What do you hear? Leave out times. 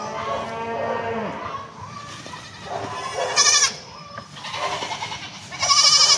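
Young goats bleating.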